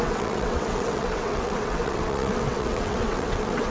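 A colony of European honeybees buzzing steadily around an opened hive, a dense, even hum with no single bee standing out.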